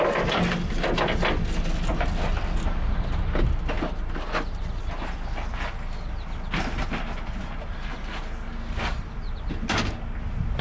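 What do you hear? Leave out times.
A bicycle being lifted off a truck-mounted rack.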